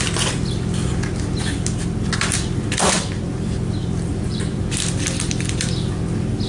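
Light clicks and taps of empty snail shells and a knife being handled while the shells are filled with parsley butter, with the loudest tap about three seconds in; a steady low hum lies underneath.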